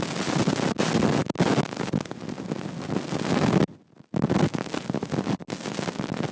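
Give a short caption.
Wind buffeting a phone's microphone: loud gusts of noise that cut in and out abruptly.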